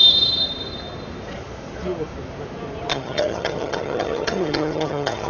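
Referee's pea whistle blown once, a short shrill trilling blast of about a second. Distant players' voices follow, with a run of sharp clicks in the last three seconds.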